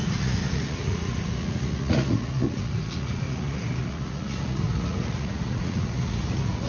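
A steady low mechanical hum, like a motor or engine running, with a few sharp knocks of a large knife working a skipjack tuna on a wooden chopping block, the clearest about two seconds in.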